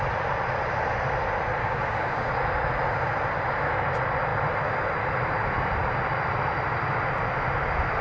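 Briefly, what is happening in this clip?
Two Eurofighter Typhoons' Eurojet EJ200 turbofan engines running steadily while the jets are lined up on the runway awaiting takeoff. The sound is an even jet rumble and hiss with a faint high turbine whine.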